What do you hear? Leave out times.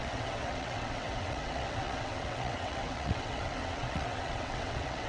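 Hitachi machine-room-less passenger lift car travelling down its shaft at 2.00 m/s.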